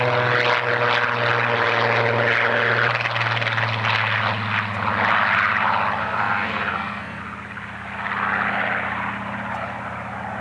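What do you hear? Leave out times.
Aircraft engine noise.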